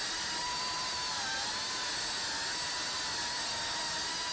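Cinewhoop FPV drone's brushless motors and ducted propellers whining loudly as it flies. The pitch dips briefly about one and a half seconds in.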